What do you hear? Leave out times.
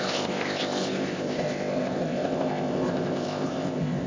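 Several 150 cc racing kart engines running hard together, their overlapping pitches rising and falling as the karts race past.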